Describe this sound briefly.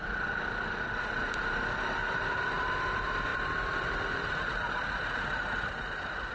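Go-kart engine running hard on the track, heard from onboard, its pitch rising and falling as the kart speeds up on the straights and slows into corners.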